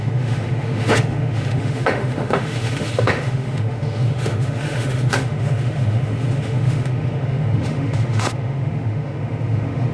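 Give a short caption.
Glass and kitchen items being handled on a countertop: a scattering of sharp clicks and knocks, some paper-towel wiping, over a steady low hum.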